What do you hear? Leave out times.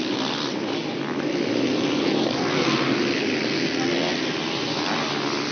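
Several motocross motorcycles running and revving around a dirt track, their engine notes rising and falling as they ride past.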